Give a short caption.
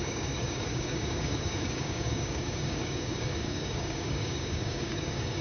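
Gas stove burner hissing under a glass pot of oden broth coming to a simmer, a steady even noise with quiet bubbling.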